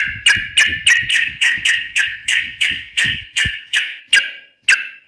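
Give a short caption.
Yellow-vented bulbul singing in fast, chattering runs of repeated bubbly notes.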